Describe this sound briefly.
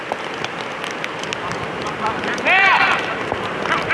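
Players' shouts and calls on an outdoor five-a-side football pitch, several short bursts spread across the stretch. Occasional sharp knocks are heard among them.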